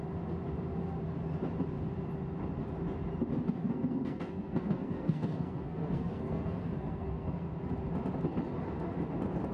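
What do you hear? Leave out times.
A Shin-Keisei 8800 series electric train running along the line, heard from inside the driver's cab. There is a steady running hum, and the wheels click over the rail joints.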